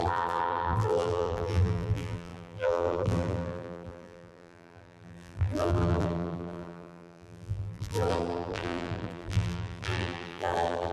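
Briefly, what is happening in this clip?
Plastic training swords knocking together in a sparring exchange, mixed with the fighters' shouted grunts of effort.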